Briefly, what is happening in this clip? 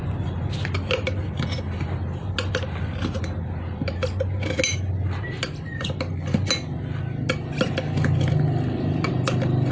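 Steel tyre levers clinking and scraping against a motorcycle wheel rim as the rear tyre's bead is pried loose.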